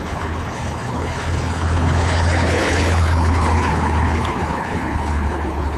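A Suzuki SUV passing close by on a village street. Its engine and tyre noise swell to a peak about three seconds in, then fade as it pulls away, over a steady low hum of street noise.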